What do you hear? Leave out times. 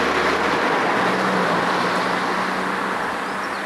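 A car passing by.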